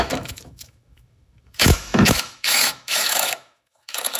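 Hand ratchet with a socket on an extension clicking as it turns a motor mount nut off its stud. Two sharp metal knocks come about two seconds in and are the loudest sounds, followed by stretches of fast ratcheting, then more single clicks near the end.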